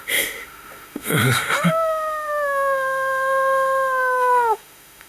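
Adult cat giving one long, low warning yowl of about three seconds, falling slightly in pitch and cutting off abruptly: a defensive growl at the kittens. A short burst of noise comes just before it.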